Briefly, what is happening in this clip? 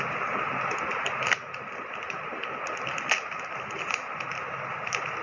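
Plastic courier mailer bag crinkling and tearing as it is opened by hand: irregular crackles and clicks over a steady background hiss with a faint steady hum.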